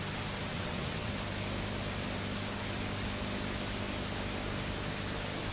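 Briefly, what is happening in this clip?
Steady recording hiss with a faint low hum of steady tones underneath.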